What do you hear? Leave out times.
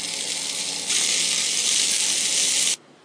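Inari-wrapped enoki mushroom rolls sizzling as they fry in a rectangular tamagoyaki pan.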